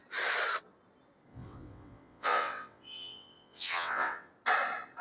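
A weightlifter's hard, forceful exhalations during a set of heavy dumbbell bench presses: a series of about five loud breaths, roughly one a second, the breathing of effort with each rep.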